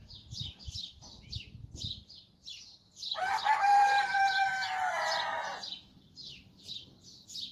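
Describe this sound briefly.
Goldfinch × canary hybrid (mule) singing: fast high twittering with two loud, rapid trilled passages.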